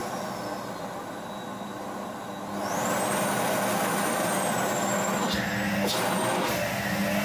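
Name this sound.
vacuum cleaner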